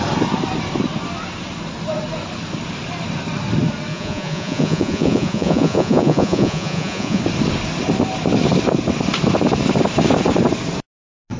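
Steady road and engine noise of a moving car heard from inside the cabin, with people's voices talking indistinctly over it through much of the stretch. The sound drops out briefly near the end.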